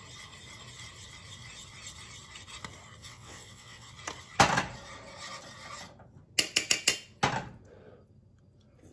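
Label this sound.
salt grinder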